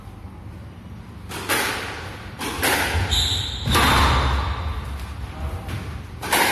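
Squash ball struck by racquets and hitting the court walls during a rally: about five sharp hits with echoing tails, the loudest about four seconds in. A short high squeak sounds just after three seconds.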